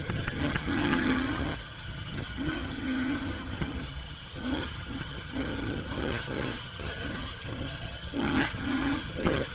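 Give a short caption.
KTM 200 two-stroke enduro motorcycle engine revving up and down over and over as it is ridden along a rough woodland trail, with clattering knocks from the bike over the bumpy ground.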